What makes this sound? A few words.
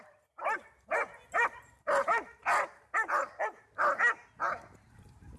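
dog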